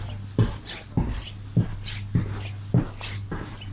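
Footsteps walking along the aisle of an electric suburban train carriage, a little under two steps a second, each a short thump with a light scuff, over a steady low hum.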